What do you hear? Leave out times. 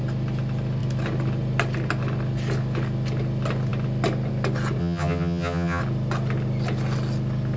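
Metal spoon stirring in an aluminium cooking pot, with many short clinks and scrapes against the pot, over a steady low machine hum.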